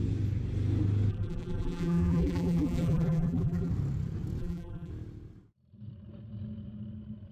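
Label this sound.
tractor engine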